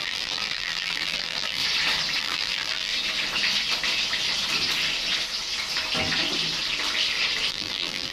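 Food frying in hot oil in a pan: a steady sizzle with many small crackles and pops.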